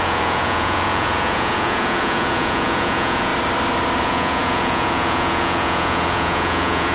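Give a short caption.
Detroit Diesel 8V92 two-stroke V8 marine diesel running, loud and steady, heard in the engine room.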